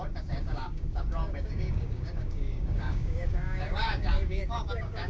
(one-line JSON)
{"title": "Wat Phong Benchaphat, Tambon Khao Noi, Amphoe Pran Buri, Chang Wat Prachuap Khiri Khan, Th - Zug nach Surathani Unterweisung", "date": "2017-08-05 12:15:00", "description": "In the train from Bangkok to Surathani the conductor is explaning something in quite some length (5 min.?) directly (not via intercom) to the travelers. I the end his translation for me says: no smoking.", "latitude": "12.39", "longitude": "99.93", "altitude": "9", "timezone": "Asia/Bangkok"}